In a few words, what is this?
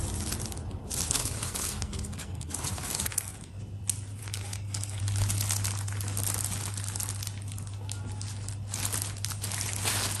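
crinkling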